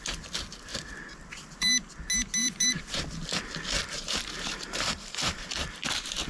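Metal detector pinpointer beeping about four short times a little over one and a half seconds in, signalling metal in the soil, which the detectorist takes for some small nail. Around it the probe scrapes and crunches through loose dirt and twigs.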